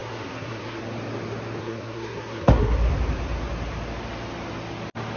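Steady indoor machine hum with a few faint low steady tones, typical of air conditioning or ventilation. About two and a half seconds in, a sudden low thump dies away over a second or so.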